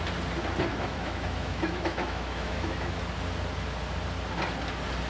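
High-reach demolition excavator at work: a steady low engine hum, with scattered cracks and clatter of breaking building material and falling debris, most marked near the start, about one and a half seconds in and near the end.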